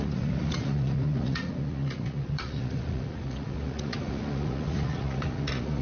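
Forks and spoons clinking against plates while eating: sharp, separate clicks at irregular intervals, roughly one a second, over a steady low hum.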